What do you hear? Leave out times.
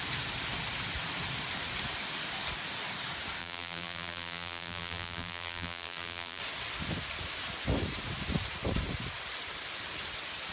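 Small hail mixed with rain falling steadily on a swimming pool and its concrete deck: an even, dense patter and hiss of pellets striking water and pavement.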